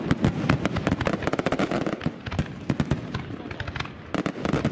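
Aerial fireworks going off: a dense stream of sharp crackling pops over low booming rumbles, thickest near the end.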